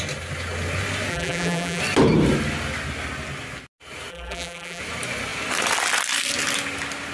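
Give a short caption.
A car tyre rolls over and crushes small plastic objects, with the car's engine running low underneath.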